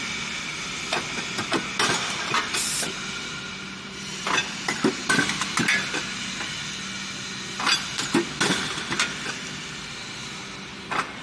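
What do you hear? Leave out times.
CNC angle steel punching, marking and shearing line at work.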